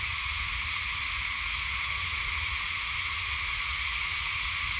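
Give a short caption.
Steady, unbroken insect chorus: a dense high drone that holds at an even level throughout, with a low rumble underneath.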